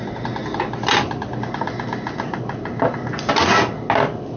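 Tongs knocking and scraping against a waffle maker's plates and lifting out cooked waffles: a few short clatters, the loudest about a second in and again past the middle, over a faint, fast, even ticking.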